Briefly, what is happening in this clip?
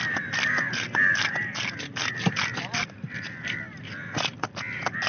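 A knife blade scraped over and over along a large fish's body, taking off its scales by hand: quick runs of scraping strokes with many sharp clicks as the scales come away.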